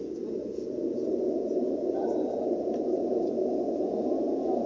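Steady airliner cabin noise: an even, low rush of engine and airflow sound with no breaks.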